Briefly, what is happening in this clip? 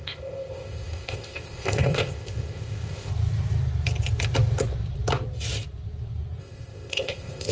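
Scattered clicks and knocks of hard plastic being handled: a four-AA battery holder with its cells picked up and moved about on a tabletop.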